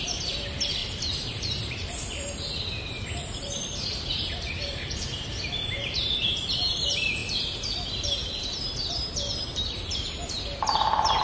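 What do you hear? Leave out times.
Birds chirping steadily in the background: many short, high chirps overlapping.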